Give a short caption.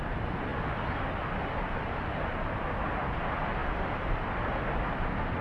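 Steady jet aircraft noise: an even rushing sound with no distinct tones or breaks.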